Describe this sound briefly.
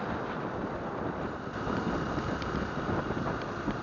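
Motorcycle running along the road with wind rushing over the microphone, a steady engine hum underneath.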